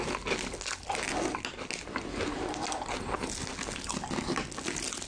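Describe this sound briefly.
Close-miked eating: crisp oven-baked Home Run Ball choux puffs being bitten and chewed with many irregular crunches, and later mouthfuls of gooey toasted-marshmallow s'mores dip taken from a fork.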